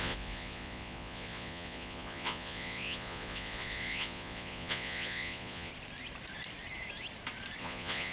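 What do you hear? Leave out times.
Insects chirring steadily in a high, even band.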